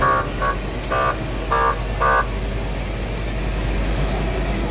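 Vehicle horn giving five short toots in about two seconds, over the low, steady rumble of idling truck engines.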